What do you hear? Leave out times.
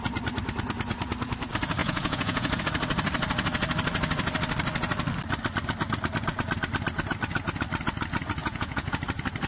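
Vintage tractor engines running while plowing, mainly Landini single-cylinder hot-bulb (testa calda) engines, with a rapid, even pulse of exhaust beats. The tone shifts abruptly several times as one tractor gives way to another.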